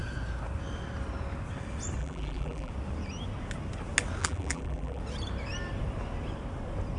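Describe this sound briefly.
Birds chirping now and then over a steady low outdoor rumble.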